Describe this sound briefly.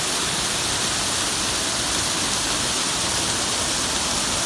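Nabegataki waterfall's thin curtain of water falling onto rocks and a shallow pool: a steady rush of falling, splashing water with a bright hiss.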